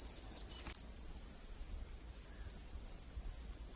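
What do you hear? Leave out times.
Steady, high-pitched chorus of insects, crickets or similar, chirring without a break.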